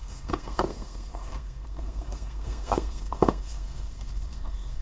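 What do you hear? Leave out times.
Cardboard box set and printed inserts being handled and shifted on a tabletop: scattered rustles and soft taps over a steady low hum.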